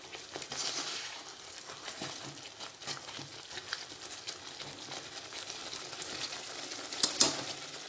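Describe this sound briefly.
A spoon stirring kofta balls through thick masala gravy cooking in a metal kadhai: the gravy sizzles with a steady hiss while the spoon scrapes and clicks against the pan.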